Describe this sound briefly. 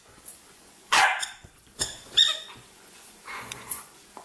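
Dogs barking in play: a handful of sharp barks.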